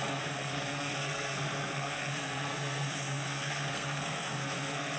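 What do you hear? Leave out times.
The two Allison T56 turboprops of a Grumman E-2C Hawkeye running steadily on the ground with chocks in, a low propeller drone under a steady high turbine whine.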